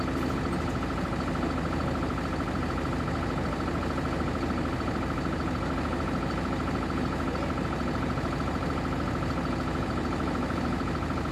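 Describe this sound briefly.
A 1999 NovaBus RTS transit bus's Cummins ISC diesel engine, heard from inside the bus, running at a steady idle.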